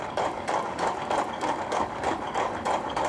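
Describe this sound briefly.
Rhodes 7-inch metal shaper running, its ram stroking back and forth in a steady repeating rhythm as the tool takes a roughing cut across a cast aluminum workpiece, fed by hand.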